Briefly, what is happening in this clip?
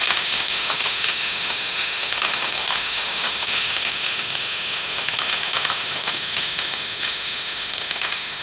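LEGO Technic Great Ball Contraption module with a scissor lift and ratchet lifter running. A small electric motor hums steadily under a dense clatter of plastic gears, chain links and ratchet clicks.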